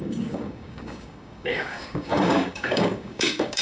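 Close handling noise: rustling and shuffling in the second half, then a few sharp clicks or knocks near the end, mixed with some indistinct voice sounds.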